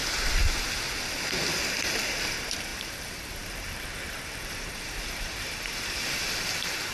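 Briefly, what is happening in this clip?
Small sea waves washing over rocks and pebbles at the water's edge, a steady hiss.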